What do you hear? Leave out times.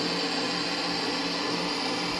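Electric motor and hydraulic pump of an RC Liebherr R 954 excavator model running with a steady whine.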